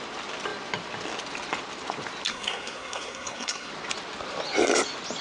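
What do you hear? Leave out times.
Close-up mukbang eating sounds: a mouthful of sea squirt bibimbap being slurped and chewed.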